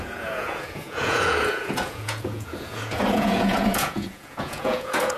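Wooden boards scraping and rubbing against the attic hatch frame as they are slid up into the attic, with a few sharp knocks of wood on wood near the end.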